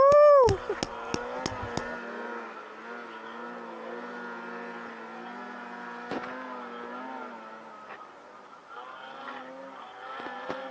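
A loud, brief tone that rises and falls in pitch, followed by four sharp clicks about a third of a second apart. Then a snowbike engine runs steadily at a distance, its pitch wavering with the throttle as it climbs a hill.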